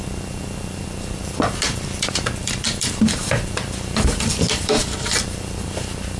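A cat playing with a dangling fluffy wand toy under rattan furniture makes a scatter of about a dozen light clicks and knocks as it bats at the toy and bumps the rattan frame. They start about one and a half seconds in and stop a little after five seconds, with the loudest knocks near the middle.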